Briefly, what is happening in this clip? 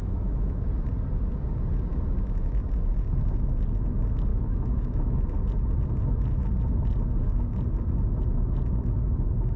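Steady low rumble of a car driving at road speed, heard inside the cabin: tyre and engine noise.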